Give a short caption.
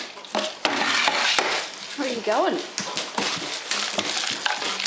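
A German Shepherd playing with a tube toy on the floor: repeated clattering and knocking as the toy is mouthed, pawed and knocked about, irregular throughout.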